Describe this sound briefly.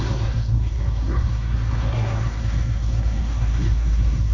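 Blade mCP X BL micro RC helicopter flying overhead: a buzzing rotor hum whose pitch drifts up and down as it manoeuvres, over a thin steady high whine from its brushless motor.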